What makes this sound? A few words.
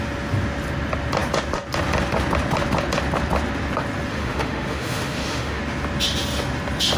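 cleaver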